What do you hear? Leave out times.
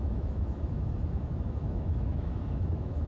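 Road and wind noise inside a moving car: a steady low rumble with a hiss over it, and no voices.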